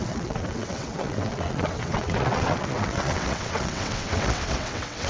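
Wind buffeting the microphone of a phone held out on the deck of a moving cruise boat: a heavy, uneven rumble and hiss.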